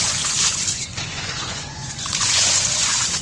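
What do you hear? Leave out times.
Dry sand-cement powder crumbling and falling in handfuls onto a pool of wet cement paste.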